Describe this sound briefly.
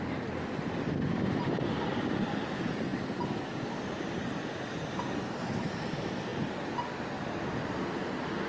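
Steady city street traffic noise from cars on a busy road, with a low shifting rumble.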